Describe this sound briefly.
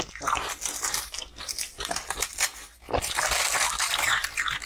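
Close-up crunching of frost-covered ice being bitten and chewed, a dense, irregular run of sharp cracks and crackles with no real pauses. In between, frosty chunks of ice are crumbled apart by hand.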